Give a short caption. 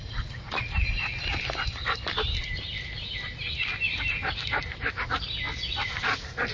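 German Shepherd dogs panting close by, with short clicks and rustles as they move about. Clusters of high, rapid chirps from birds sound in the background.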